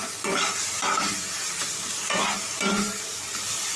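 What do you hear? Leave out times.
Metal spatula scraping and knocking against a nonstick frying pan as a thick onion-and-spice masala paste is stirred while it sizzles in oil.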